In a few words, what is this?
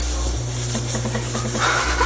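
speaker hum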